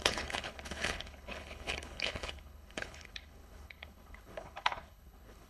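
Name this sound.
plastic bag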